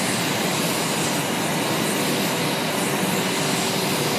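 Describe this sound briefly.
Steady rushing of a ring of gas burner jets firing around a glass-blowing mold, with a steady hum underneath.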